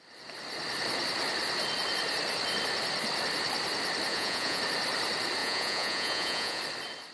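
Steady chirring of insects, fading in just after the start and fading out about half a second before the end.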